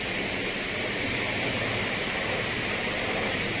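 Air handling unit running: a steady rush of fan and moving-air noise with a low hum.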